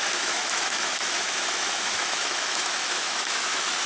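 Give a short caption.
Heavy downpour of a cloudburst.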